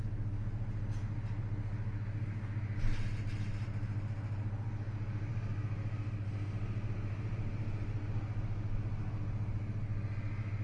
garage sounds, Chickerell, Dorset, UK
1 May 2014